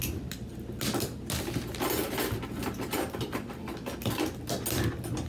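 Irregular clicks and taps of things being handled on a tabletop, a few sharp knocks among lighter rattly ones.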